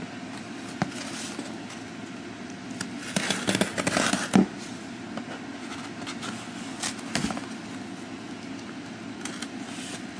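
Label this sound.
knife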